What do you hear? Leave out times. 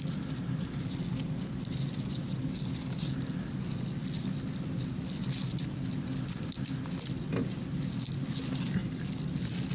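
Scattered light scratching and ticking as a black beetle and a scorpion scrabble against each other on sand inside a plastic tub, over a steady low hum.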